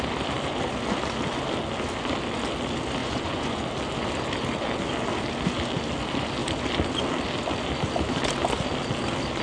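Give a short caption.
Steady rush of wind and rolling road noise from riding a bicycle, with a few sharp clicks.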